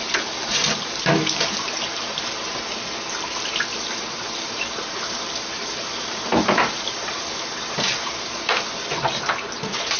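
Tap water running steadily into a sink, with a few knocks of parts being handled under the stream.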